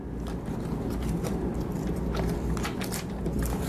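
Handling noise from a small plastic security camera being turned over in the hands, with a few short clicks and taps over a low, steady rumble.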